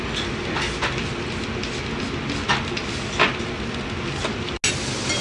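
Steady low rumble of a busy restaurant room with a few short clinks of tableware. The sound drops out for an instant near the end.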